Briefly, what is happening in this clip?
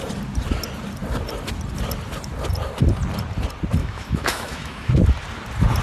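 Running footsteps during a shuttle sprint: a quick, uneven string of thumps and knocks, mixed with the rubbing and jostling of a phone carried in the runner's hand.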